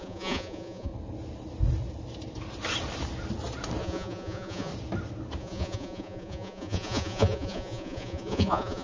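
Scattered clicks and knocks of a plastic engine air intake duct and hose being handled and worked loose in a car's engine bay, with the sharpest knock about seven seconds in.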